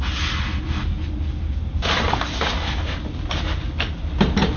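A rolled paper backdrop being handled and fitted onto a ceiling-mounted metal backdrop bracket: several short spells of rustling and light scraping, over a low steady room hum.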